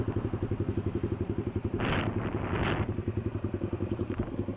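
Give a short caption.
Single-cylinder motorcycle engine running at low revs as the bike rolls along and slows, an even, rhythmic putter.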